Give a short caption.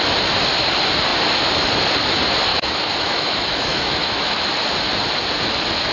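Steady rush of air and a high whine from an electric pusher-prop FPV Raptor RC plane in flight, as heard by a GoPro mounted on the airframe.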